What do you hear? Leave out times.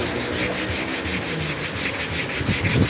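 Handling noise from a phone: fingers rub and scrape over its microphone while it is moved about.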